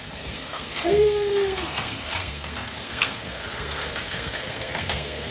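Battery-powered Plarail toy train running on plastic track: a steady gear whir with frequent small clicks as the wheels cross the track joints. A short hummed note comes in about half a second in.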